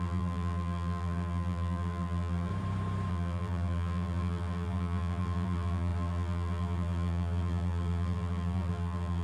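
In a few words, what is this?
mower engine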